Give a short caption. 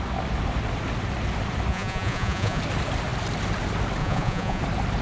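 Engine running steadily with a low hum and a steady hiss of noise over it, from the moving vehicle carrying the recorder.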